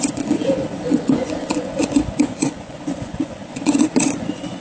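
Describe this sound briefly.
Large steel scissors snipping through folded fabric, trimming it into a round shape: a series of short, sharp snips at irregular intervals.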